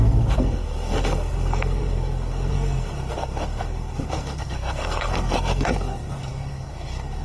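Jeep engine running low and steady as it crawls slowly over rocks. Scattered clicks and scrapes on rock, with one sharp click about two-thirds of the way through.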